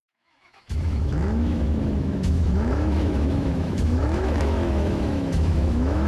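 Car engine revving over and over, its pitch climbing and dropping about every second and a half over a heavy low rumble, starting about a second in after silence, with a faint click at each repeat.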